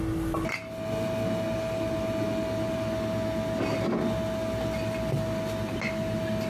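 A few scattered sharp knocks and clinks from wooden boards and concrete cinder blocks being shifted under a car body to lower it. A steady hum runs underneath and jumps up in pitch about half a second in.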